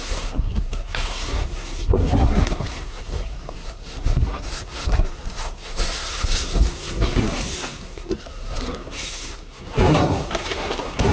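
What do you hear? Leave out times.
Large cardboard boxes being slid out of a cargo van's bed and set down on pavement: irregular scraping and rustling of cardboard with occasional knocks.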